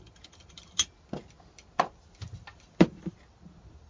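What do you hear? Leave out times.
Aluminium servo brackets and small metal hardware clinking and knocking as they are handled and set down on a cutting mat.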